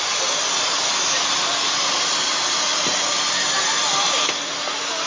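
Steady hiss and low hum inside a coach bus at the driver's position, its engine and air system running. The hiss drops off suddenly near the end.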